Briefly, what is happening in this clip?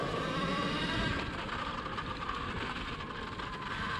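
Surron Ultra Bee electric dirt bike being ridden over dirt and grass: a steady motor and drivetrain whine mixed with wind and tyre noise.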